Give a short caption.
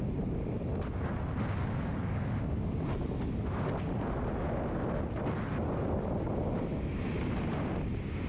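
Wind buffeting the microphone over the road noise of a moving car, a loud even rushing.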